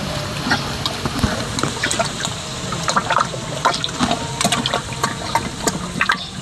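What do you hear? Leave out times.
A horse drinking from a water trough: wet slurping and sucking, with many irregular small clicks and splashes.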